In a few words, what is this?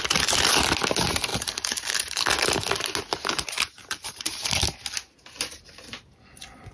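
card pack wrapper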